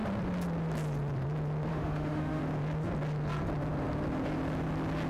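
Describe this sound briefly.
Nissan Sunny GTi-R's turbocharged four-cylinder engine running steadily, heard from inside the car's cabin.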